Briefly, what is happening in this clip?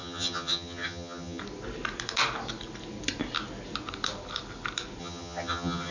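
Close-miked eating of snow crab: chewing with scattered sharp clicks and cracks of crab shell.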